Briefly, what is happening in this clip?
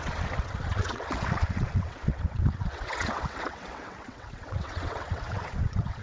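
Small waves lapping at a lakeshore, with gusty wind buffeting the microphone.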